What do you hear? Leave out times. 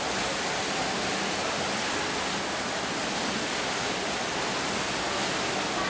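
Many swimmers splashing through a freestyle race in an indoor pool, a dense, steady wash of water noise echoing in the hall.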